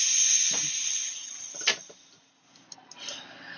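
A loud hiss, like escaping steam, that starts suddenly and fades away over about two seconds, with a short laugh in it.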